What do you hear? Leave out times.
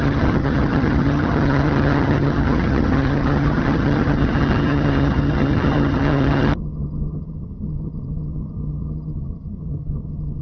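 Motorcycle cruising at speed: a steady engine drone under a loud, even rush of wind and road noise.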